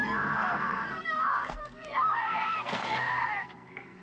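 Shrill wailing and shrieking voices, several overlapping, their pitch bending up and down. They die away near the end.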